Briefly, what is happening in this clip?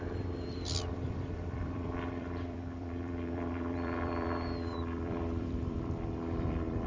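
A steady low motor drone with several held tones that drift slightly in pitch.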